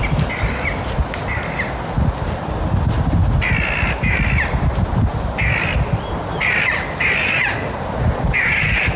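Crows cawing: a few faint caws, then a run of louder harsh caws from about three and a half seconds in, many of them in quick pairs.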